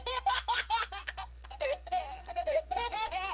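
A woman's high-pitched laughter, quick repeated 'ha' sounds at first, then drawn-out wavering sounds that slide up and down in pitch.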